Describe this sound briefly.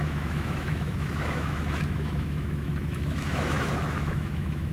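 Steady low hum of a moored warship's machinery.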